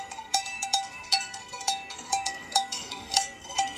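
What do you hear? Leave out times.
Cowbells on grazing cows clanking irregularly as the animals move, several bells of different pitches.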